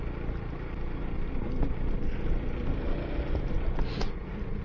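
Motorcycle engine running at low road speed, mixed with wind and road noise on the bike-mounted camera's microphone, with a short burst of noise about four seconds in.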